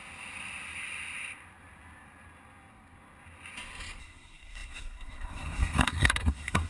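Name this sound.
wind noise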